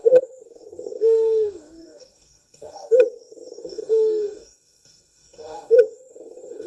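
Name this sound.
dove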